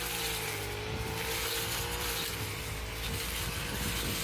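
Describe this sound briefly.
Brush cutter engine running at moderate, fairly low revs.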